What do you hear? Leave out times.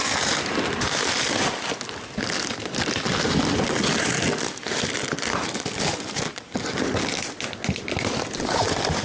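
Clear plastic wrap crinkling and tearing as it is cut and pulled off a cardboard box, in an irregular run of crackles, with the box's cardboard flaps being opened.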